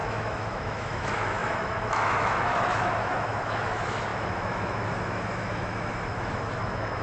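Ice hockey rink ambience: a steady low hum, with a skate scraping the ice about one and a half seconds in and a sharp knock near the end.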